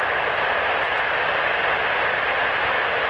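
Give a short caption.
Avro Vulcan bomber's Rolls-Royce Olympus turbojets running steadily during a ground engine test, an even jet roar that holds at one power setting throughout.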